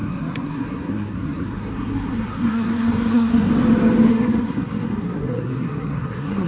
Filling station, Berwick-upon-Tweed, UK - A1 road noise by Lindisfarne filling station, Northumberland
Recorded on hand-held Tascam DR-05 from lay-by next to A1 road, sat in car with door open. Includes a few incident sounds from handling of the recording device.